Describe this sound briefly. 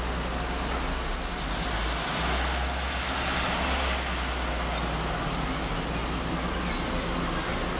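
Busy city street ambience.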